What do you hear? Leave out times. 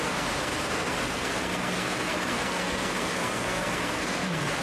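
Steady hiss and low hum of room noise picked up by a headset microphone.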